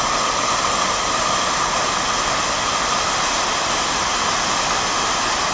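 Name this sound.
waterfall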